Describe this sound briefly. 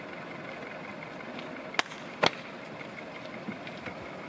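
Steady outdoor background hiss.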